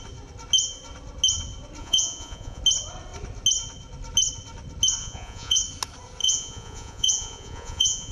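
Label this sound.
squirrel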